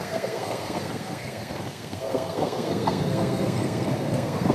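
Steady aircraft noise on an airport apron, a constant engine hum with a faint steady whine, growing louder about two seconds in.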